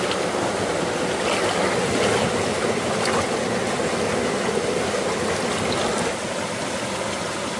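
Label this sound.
water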